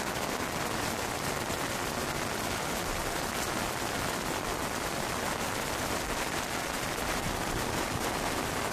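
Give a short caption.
Heavy rain falling steadily on rooftops and concrete, a dense, even hiss.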